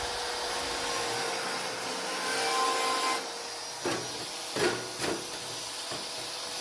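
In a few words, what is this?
power tool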